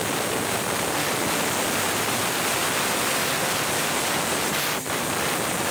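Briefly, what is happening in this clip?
CNC laser cutting machine cutting steel sheet: a loud, steady hiss of the cutting jet at the nozzle, with brief dips now and then.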